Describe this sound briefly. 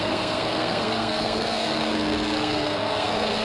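HoverJet hovercraft running at speed over water: its engine and propulsion fan make a loud, steady drone over a rush of air and spray.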